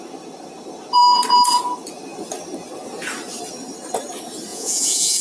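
Electrosurgical generator giving its steady activation beep for just under a second, about a second in, which signals that the cautery is firing on bleeding tissue. Near the end comes a short hiss from a surgical suction tip drawing off blood.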